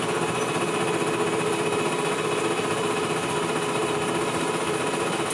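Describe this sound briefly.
A small boat engine running steadily, an even drone with several steady tones that does not change in pitch or level.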